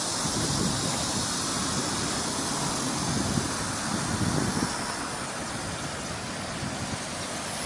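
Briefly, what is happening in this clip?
Steady high-pitched hiss of outdoor ambience.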